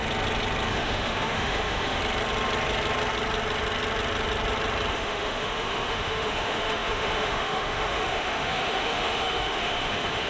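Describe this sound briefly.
Toyota Camry (XV55) petrol engine idling steadily, heard up close in the open engine bay.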